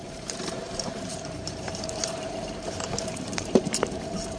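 Fishing boat's engine idling with a steady hum. Two sharp knocks come close together near the end.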